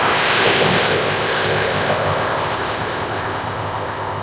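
Steady noise of passing motor traffic with a low engine hum, heard from under a concrete overpass.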